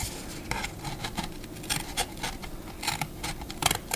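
Small scissors snipping through cardstock: several faint, irregularly spaced short cuts.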